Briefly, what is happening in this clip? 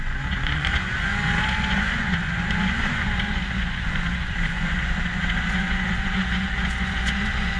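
A 2014 Ski-Doo MXZ 600 snowmobile running along a trail, its engine pitch rising and falling with the throttle.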